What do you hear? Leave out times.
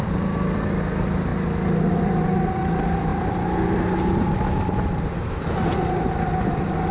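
Go-kart engine at speed, heard onboard, its pitch rising and falling with the throttle through a lap over a constant low rumble.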